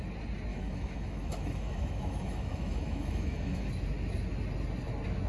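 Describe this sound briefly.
Union Pacific streamlined passenger cars rolling past: a steady rumble of steel wheels on rail.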